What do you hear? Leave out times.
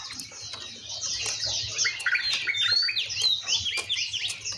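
Several caged songbirds chirping and singing together: a dense, unbroken chorus of quick, high, sweeping notes from many birds at once.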